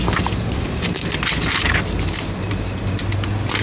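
Pages of a paper service booklet being leafed through by hand: a series of short, crisp rustles and flicks.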